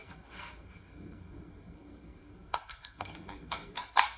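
Hard plastic clicking and rattling as a small accessory is fitted onto a plastic gel blaster pistol: a quick run of about ten sharp clicks in the second half, the loudest one near the end.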